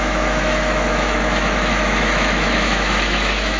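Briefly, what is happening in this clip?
Tracked forestry mulcher (PrimeTech PT600 carrier with an FAE mulching head) running steadily, its engine and rotor drum grinding through soil and stumps in a constant, unchanging noise.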